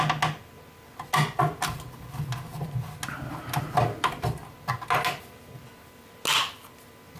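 Screwdriver working screws out of a cassette deck's metal chassis: a series of irregular sharp clicks and taps, the loudest about six and a half seconds in.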